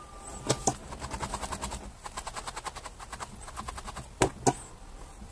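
A felting needle jabbing repeatedly into a ball of dog-hair wool felt, making rapid, even, light clicks about nine a second. A pair of louder clicks comes near the start and another near the end.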